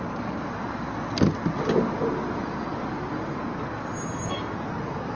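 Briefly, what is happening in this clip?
Steady outdoor background noise, a low rumble and hum of the kind that traffic or running engines make, with a few scattered light clicks and knocks.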